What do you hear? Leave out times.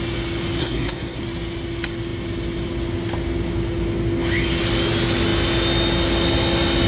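RIDGID 500 power pipe-threading machine.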